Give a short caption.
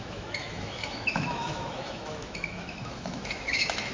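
Badminton rally: rackets strike the shuttlecock several times with sharp cracks, amid short squeaks of players' shoes on the court mat.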